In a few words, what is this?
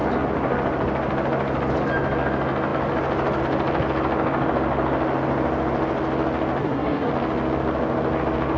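engine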